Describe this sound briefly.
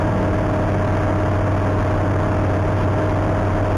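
Tecnam Astore's piston engine and propeller running steadily, heard inside the cockpit as a loud, even drone.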